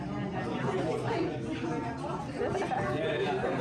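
Indistinct chatter and conversation of diners filling a busy restaurant dining room.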